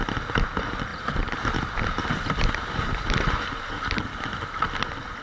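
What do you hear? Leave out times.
Kayak running a shallow grade 1 river rapid.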